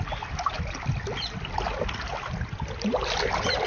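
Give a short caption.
Small waves lapping against the rocky shore, with wind buffeting the microphone as a low rumble.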